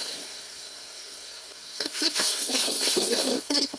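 Spice paste frying in oil in a wide metal karahi while a flat metal spatula stirs and scrapes it around the pan. A sizzling hiss at the start dies down, then from about two seconds in come quick repeated scrapes of the spatula against the pan.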